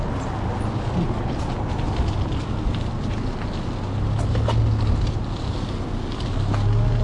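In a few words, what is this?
car engine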